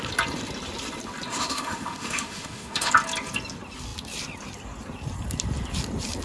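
Cooking oil heating in a pot over a wood-fired clay stove, crackling faintly with irregular small pops and spits.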